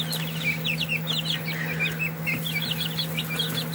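A brood of young chickens peeping: many short, high cheeps overlapping without pause. A steady low hum runs underneath.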